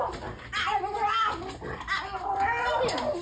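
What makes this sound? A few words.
dog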